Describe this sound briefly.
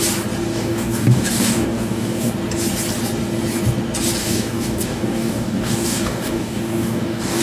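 A hand mixing and squeezing the crumbly brown sugar filling for piyaya in a plastic basin.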